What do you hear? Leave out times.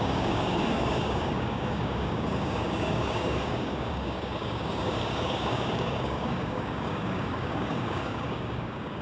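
English Electric Class 37 diesel locomotive and its train pulling away: the rumble of the V12 engine and the rolling coaches fade steadily.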